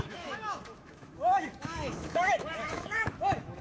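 Short shouted calls and voices from basketball players and people courtside, in brief rising-and-falling bursts about once a second, with a few faint knocks between them.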